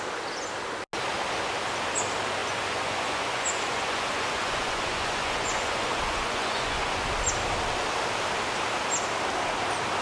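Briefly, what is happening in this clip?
Outdoor ambience.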